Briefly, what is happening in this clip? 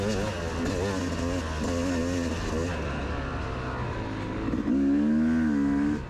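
Yamaha YZ250 two-stroke dirt bike engine heard from the rider's seat, revving up and falling back again and again with the throttle, with several sharp rises in pitch and sudden drops.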